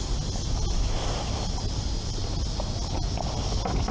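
A hooked catfish being swung up through the bank grass, with a few short rustles and knocks about three seconds in as it lands and flops on the ground. A steady high hiss runs behind.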